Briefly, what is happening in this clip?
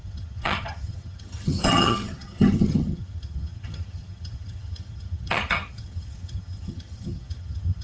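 Metal spoon clinking and scraping against a small ceramic bowl and a stainless-steel mixing bowl while sifted flour is spooned out: a few separate clinks.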